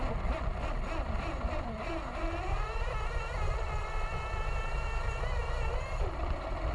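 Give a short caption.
Nitro glow engine of an HPI Savage XL RC monster truck, heard from a camera on the truck, revving up several times as it accelerates and dropping back in between. A steady low rumble runs under it.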